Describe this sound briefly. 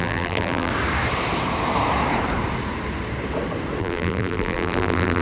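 Steady motorway traffic noise with wind on the microphone.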